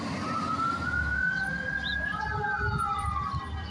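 Fire engine's siren wailing as the truck drives off on a call: one slow rise in pitch over about two seconds, then a fall, over the low rumble of the engine and traffic. It grows fainter near the end as the truck pulls away.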